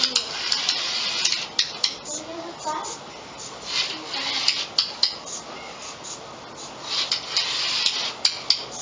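Small plastic robot car with DC gear motors running on a tile floor: irregular clattering clicks throughout, with a motor whine that slides down in pitch near the start and rises and falls again around the middle as the car stops and turns.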